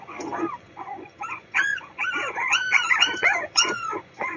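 Young Boston Terrier puppies whining and yipping: a rapid string of short, high-pitched squeaky calls, several overlapping, busiest in the middle.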